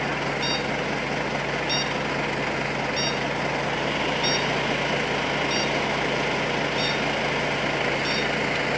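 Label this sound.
fire engine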